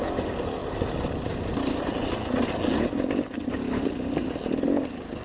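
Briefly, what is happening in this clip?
KTM enduro motorcycle engine running on a rocky trail, heard from on the bike, its note rising and falling with the throttle.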